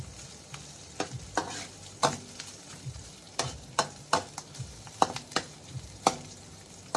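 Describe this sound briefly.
Chopped ingredients sizzling in an oiled wok while a metal ladle stirs them, clinking and scraping against the pan again and again at an irregular pace.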